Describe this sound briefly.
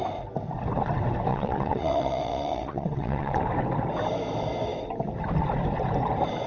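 Scuba diver breathing underwater through a regulator.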